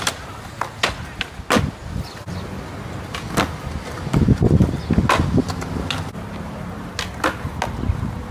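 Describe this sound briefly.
Skateboard wheels rolling on concrete, broken by many sharp clacks and pops of the deck and tail striking the ground and a concrete box during repeated ollie-to-manual attempts.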